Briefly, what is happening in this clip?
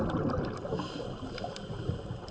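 Water sloshing and bubbling around a camera in the sea during a scuba dive, a steady muffled rumble.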